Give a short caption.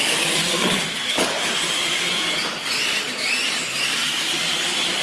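Two electric R/C monster trucks racing flat out: the motors and gears whine, the pitch wavering as they speed up and ease off, over a steady rush of running noise.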